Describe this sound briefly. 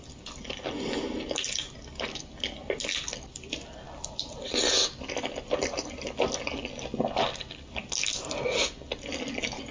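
Close-miked wet eating sounds of spaghetti in tomato sauce: chewing, slurping and lip smacks, with many irregular sharp wet clicks.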